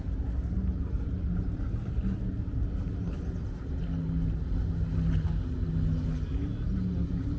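Steady low rumble of a motorboat engine out on the river, with a wavering droning tone.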